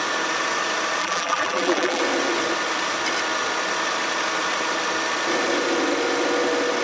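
The 3.5-litre V6 of a 2013 Kia Sorento idling, with its serpentine belt running over the pulleys. A rod held on the idler pulley bolt brings out a rougher, louder growl twice, about one and a half seconds in and again about five and a half seconds in. The owner takes this for a worn idler pulley bearing.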